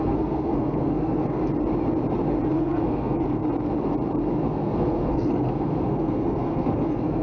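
Boeing 737-400 in flight, heard inside the cabin beside the wing: a steady drone of the CFM56-3 turbofan engines and rushing air, with a steady low hum running through it.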